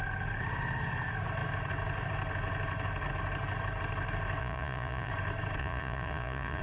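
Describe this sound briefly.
Motorcycle engine running steadily at low road speed.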